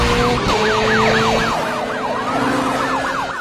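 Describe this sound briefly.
Several police sirens sounding together.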